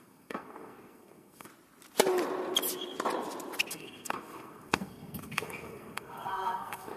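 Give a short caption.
Tennis point: a ball bounce.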